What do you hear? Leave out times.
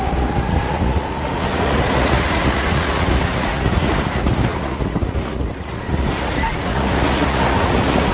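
Onboard sound of a racing kart's engine at speed, with wind rush over the camera microphone.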